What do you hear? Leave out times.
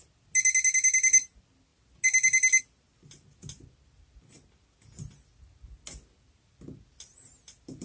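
Non-contact voltage detector pen beeping in rapid high-pitched bursts as its tip is held at the outlet's slots, signalling live voltage at the hot side.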